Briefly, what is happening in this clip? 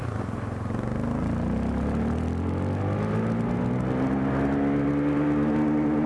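Motorcycle engine accelerating under throttle.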